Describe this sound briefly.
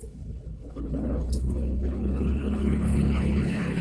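A motor vehicle passing.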